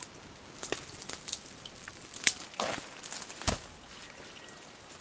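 Light scuffs and clicks of movement on dry leaf litter, then a single heavy thud about three and a half seconds in as a rock is set down on the hard ground.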